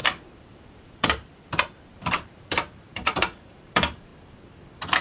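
Keys of a BBC Micro keyboard being pressed one at a time, about a dozen separate clacks spread out as a command is typed, with a quick run of strokes near the end.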